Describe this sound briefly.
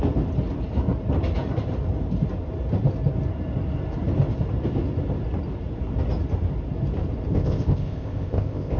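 Inside a Keisei 3400 series electric train car running at speed: a steady low rumble of wheels and bogies, with scattered clacks as the wheels pass over rail joints.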